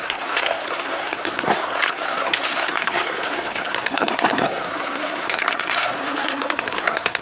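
Snow shovel scooping and scraping crusty snow, with irregular crunches, then quick runs of taps as the blade packs the snow down into a hole of exposed earth.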